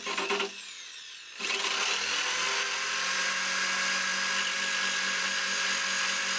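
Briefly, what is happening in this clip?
Corded rotary tool with a sanding drum running at high speed, grinding paint and gel coat off the cracks in a polyester-resin motorcycle fairing.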